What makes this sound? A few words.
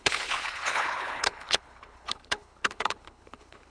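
rifle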